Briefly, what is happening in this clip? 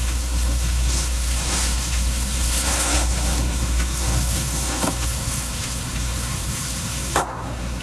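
Steady hiss and low hum with faint rustling, with no speech.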